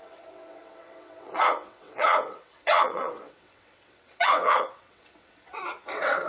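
American red-nose pit bull puppies barking, about six short yapping barks a little over a second in, after a faint steady whine at the start.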